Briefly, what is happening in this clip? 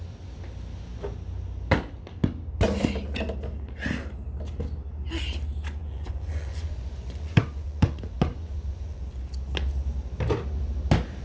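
A basketball bouncing on concrete and thudding against the hoop, sharp knocks at irregular intervals, over a steady low rumble.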